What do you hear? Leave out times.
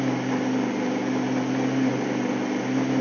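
Oster Versa 1400-watt blender motor running steadily on low speed, mixing dry rice flour and tapioca flour in the jar.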